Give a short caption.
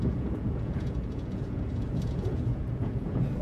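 Running noise of a passenger train heard from inside the coach: a steady low rumble of wheels on rail with scattered faint clicks.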